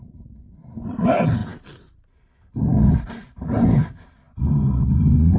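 Deep, low-pitched vocal sounds in four loud bursts. The last is the longest, about a second and a half.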